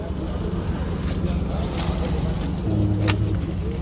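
A vehicle engine idling steadily, a low even rumble, with faint voices of people talking in the background.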